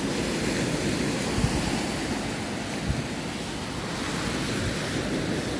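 Wind buffeting the microphone over a steady rush of sea surf, with a couple of brief low thumps.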